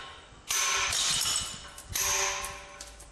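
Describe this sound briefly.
Hammer striking a steel chisel into pink marble in runs of quick blows separated by short pauses, each blow ringing metallically.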